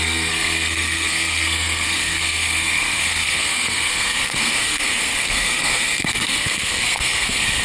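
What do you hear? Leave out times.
Water rushing and splashing around a raft sliding down a tube water slide.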